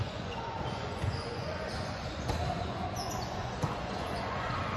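Volleyballs being hit and bouncing on a hardwood gym floor: irregular thumps echoing through a large hall, with a few short high squeaks among them.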